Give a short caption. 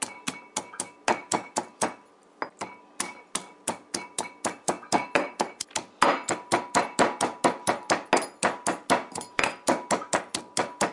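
Pestle pounding garlic cloves and hot peppers in a stone mortar.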